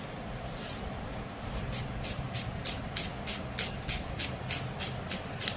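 Small papery crackles and clicks from the dry skin of a red onion being peeled and nicked against a blade, a quick run of them about three a second through the second half, the sharpest one near the end.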